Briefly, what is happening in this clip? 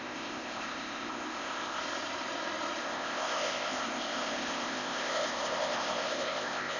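Turbine-powered large-scale RC model of a Eurocopter H120 Colibri helicopter in flight: a steady high turbine whine over the beat of the main and tail rotors.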